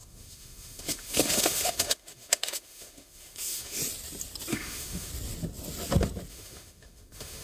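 Rustling and light knocks of food packaging and containers being handled inside a truck cab, with one louder thump about six seconds in.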